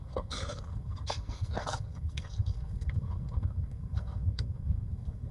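Coral gravel crunching and clicking as a hand moves fish about on it. There are a few sharper clicks in the first two seconds, then lighter scattered ones, over a low steady rumble.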